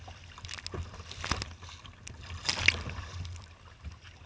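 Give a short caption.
Choppy water slapping and splashing against a kayak's hull in irregular bursts, several of them louder, over a steady low rumble of wind on the microphone.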